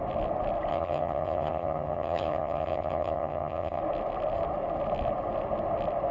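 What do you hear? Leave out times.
Steady rushing wind and road noise picked up by a camera mounted on a moving bicycle, dull and even.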